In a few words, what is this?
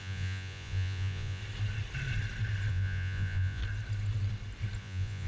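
scooter engine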